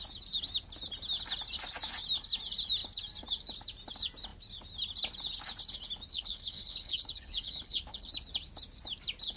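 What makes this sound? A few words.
chick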